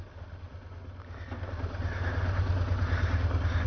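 BMW R1200GS boxer-twin engine running at low speed as the motorcycle rolls along a gravel road, a steady low throb that grows louder over the second half.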